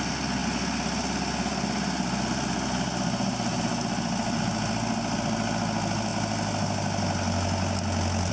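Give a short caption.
Farm tractor's diesel engine running as it pulls a loaded manure spreader, growing louder as it approaches.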